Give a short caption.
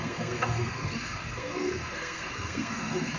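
Tamarind water sloshing and splashing in a large aluminium pot as a long slotted ladle stirs it round, in irregular strokes over a steady hiss.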